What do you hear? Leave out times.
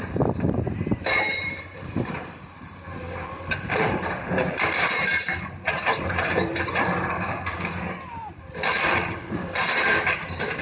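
Komatsu hydraulic excavators working stone.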